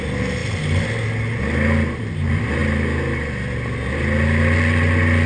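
Off-road 4x4 truck engine revving hard as it climbs a steep sandy slope, its pitch rising and falling with repeated throttle bursts and holding at its loudest for the last second or two.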